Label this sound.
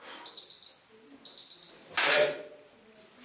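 breathing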